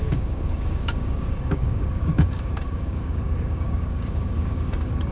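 Steady low rumble of a tour coach running, heard from inside the passenger cabin, with a faint steady whine and a few sharp knocks, the loudest about two and a half seconds in.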